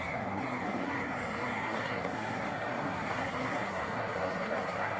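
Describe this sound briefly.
Hydraulic excavator's diesel engine running steadily as it works, a constant drone with no let-up.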